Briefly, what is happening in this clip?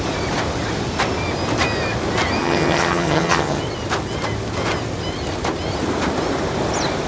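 Sea waves washing on the shore in a steady rush, with short high bird calls chirping on and off throughout.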